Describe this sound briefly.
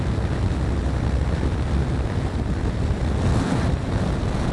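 Wind rushing over the microphone with a first-generation Yamaha R3's parallel-twin engine running beneath it at road speed.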